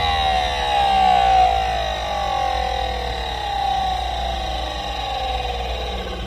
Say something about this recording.
Sound effects > Other mechanisms, engines, machines
Broken Hard Drive turning off
Hard Drive Abruptly Shutting Off